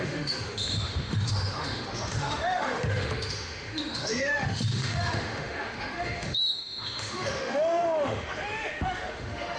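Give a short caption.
Basketball dribbled and bouncing on a hardwood gym floor, with players' and spectators' voices echoing in the gym.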